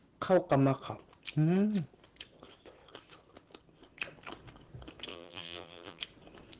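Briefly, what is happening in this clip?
Close-miked chewing of shredded green papaya salad (som tam): a run of small wet clicks and crackles.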